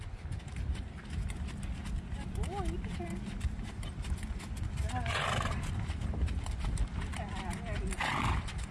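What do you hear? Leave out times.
Ex-racehorse trotting under a rider on a sand arena: a steady run of muffled hoofbeats, broken by five short breathy snorts, the last two the loudest.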